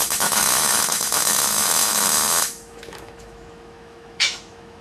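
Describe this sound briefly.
Electric arc welding on a steel jig frame: a string of short tack welds, each a brief burst of arc noise.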